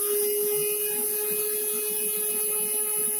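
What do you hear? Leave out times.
Countertop blender motor running steadily at high speed with a constant whine, blending avocado sauce.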